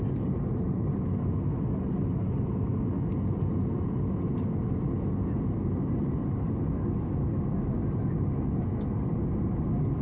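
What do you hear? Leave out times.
Steady cabin noise inside a Boeing 737-800 descending on final approach: its CFM56-7B turbofan engines and the rush of air, heard from a window seat beside the wing, with a faint steady whine over the deep, even noise.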